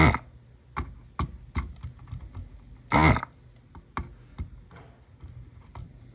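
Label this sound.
desoldering gun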